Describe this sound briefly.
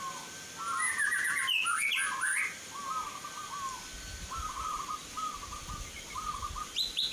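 Many zebra doves (perkutut) singing at once: a steady run of short cooing notes.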